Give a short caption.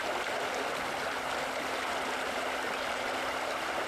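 Small creek running over a shallow, rocky riffle: steady babbling and rippling water.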